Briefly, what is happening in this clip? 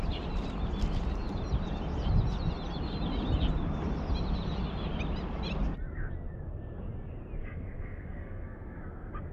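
Birds calling repeatedly in short chirps over a steady low rumble of wind on the microphone.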